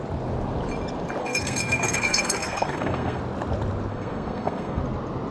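Steady rush of flowing river water close to the microphone. From about a half to two and a half seconds in, a brief high, rapidly pulsing tone sounds over it.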